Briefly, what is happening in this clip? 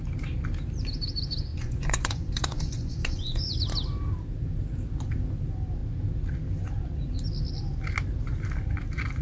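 A cat chewing dry kibble, with sharp crunches here and there.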